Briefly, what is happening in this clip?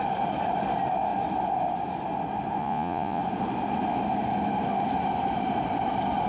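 Siemens Inspiro metro train running through the tunnel, heard from inside the car: a steady rushing rumble of wheels and running gear.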